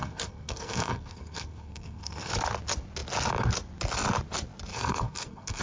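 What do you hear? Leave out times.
Crunchy bead-filled slime crackling as a long metal blade is pressed down through it again and again, each cut a short crunch.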